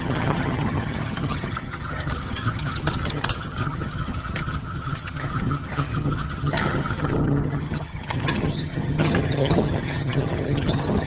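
Wind buffeting the action camera's microphone over the rumble of a Yeti SB150 mountain bike's tyres on a fast dirt trail, with the bike rattling and clattering over rough ground, most busily in the first half.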